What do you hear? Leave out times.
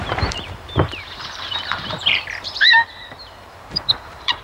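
Birds calling by a pond, probably waterfowl.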